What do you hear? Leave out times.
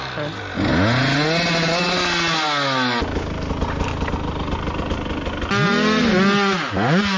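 Dirt bike engines revved hard in repeated bursts, pitch climbing and dropping again and again, as the bikes are worked over fallen logs on a steep trail.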